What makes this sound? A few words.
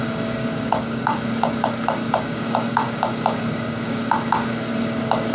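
touchscreen keyboard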